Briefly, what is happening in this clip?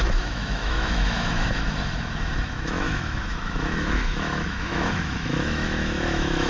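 Motocross bike engine revving up and down again and again as it is ridden round the track, its pitch rising and falling with each burst of throttle, over a steady low rumble.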